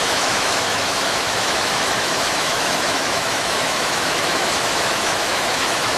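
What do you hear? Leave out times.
Heavy rain falling steadily on palm foliage, an even, unbroken hiss.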